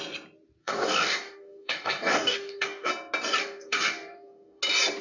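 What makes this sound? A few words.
wok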